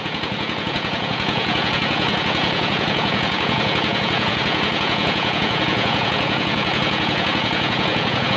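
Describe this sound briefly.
Engine-driven sawmill running steadily while sawing a log.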